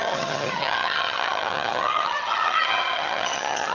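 Players and spectators calling out in an echoing gym during a volleyball rally, with a few knocks of the ball being struck.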